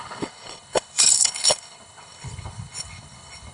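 A single sharp metallic clink about a second in, from hands and tools working at a hydraulic hose fitting on an excavator boom, followed by faint light ticks and handling noise.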